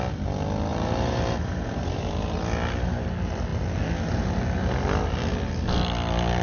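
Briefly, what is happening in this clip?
ATV (quad bike) engine revving hard as it churns up a hill through deep snow, the note rising and falling with the throttle.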